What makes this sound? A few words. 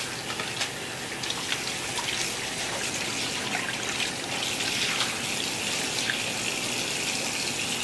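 water tap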